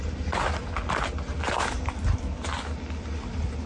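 Footsteps crunching on a dirt and gravel yard, about four steps at a walking pace, over a low steady rumble.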